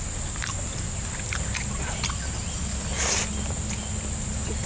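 A man eating with his fingers: a few scattered short chewing and lip-smacking sounds, one louder smack a little past three seconds in, over a steady low outdoor rumble.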